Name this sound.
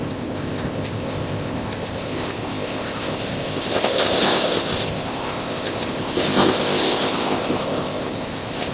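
sea waves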